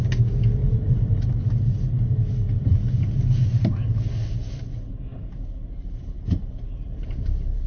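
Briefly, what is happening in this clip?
Road noise inside a moving car's cabin: a steady low rumble of engine and tyres.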